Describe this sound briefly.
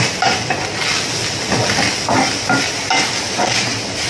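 Wooden spatula stirring grated fresh coconut and lumps of jaggery in ghee in a frying pan.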